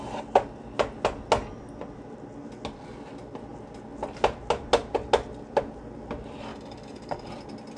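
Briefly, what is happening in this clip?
Slotted spatula scraping and tapping against a nonstick frying pan while scrambling eggs.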